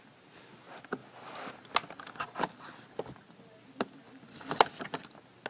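Light plastic clicks and taps, about a dozen at irregular intervals, as a replacement Dell Inspiron N5010 laptop keyboard is slid and pressed into its place in the case.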